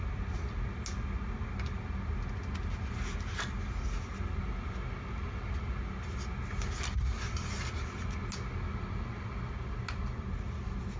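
Hard plastic dash camera and its suction-cup mount being handled, giving a scattered series of sharp clicks and a louder knock about six and a half seconds in, over a low steady hum.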